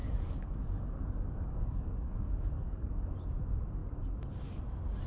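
Wind buffeting the microphone, a steady low rumble that rises and falls, with a few faint clicks in the second half.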